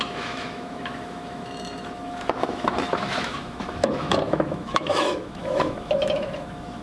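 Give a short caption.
Serving spoon scraping and clinking against a pan and plates as food is dished out, in scattered scrapes and light knocks over a faint steady hum.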